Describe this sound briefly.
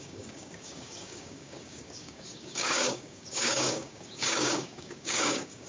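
A goat being milked by hand.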